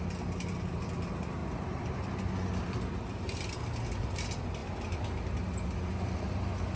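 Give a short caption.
Elite automatic gate operator running: its electric motor hums steadily as it drives a metal mesh gate, with rattling and clicking from the gate hardware.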